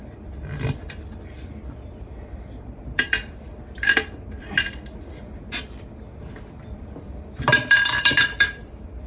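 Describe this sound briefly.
Metal tire levers clinking and scraping against an alloy wheel rim while a tire bead is levered on. Scattered ringing metallic clinks.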